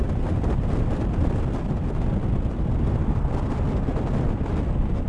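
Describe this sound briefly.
Heavy wind rushing and buffeting over the rider's microphone on a motorcycle at highway speed, with the bike's running and road noise underneath; the rider calls it a lot of wind.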